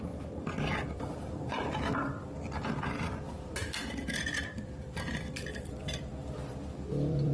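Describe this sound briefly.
Tin can being opened with a handheld can opener: a knock as the can is set down.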